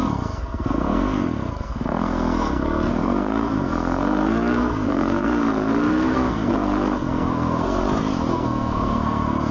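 Yamaha WR450 dirt bike's single-cylinder four-stroke engine under way off-road, its pitch rising and falling several times with the throttle, then running steadier near the end.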